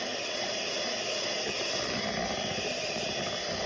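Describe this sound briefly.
Electric hand mixer running steadily, its beaters whisking a yogurt mixture in a bowl.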